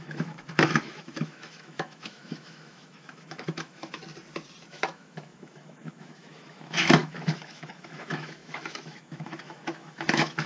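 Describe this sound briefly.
Cardboard shotgun shell boxes being opened and handled: flaps scraping and rustling, with shells and boxes clicking and knocking as they are moved and set down.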